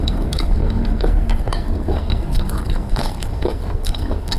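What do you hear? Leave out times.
A person eating spicy rice noodles close to the microphone: chewing and slurping.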